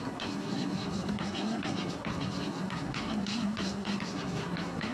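Chalk on a chalkboard while a word is being written: quick irregular taps and scratches of the chalk tip, a few per second, over a steady low hum.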